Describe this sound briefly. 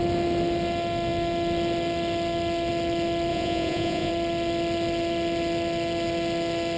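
The Maxi Swift's Hacker A30L brushless motor and propeller running at steady high throttle, a constant whine with air rushing past the onboard camera.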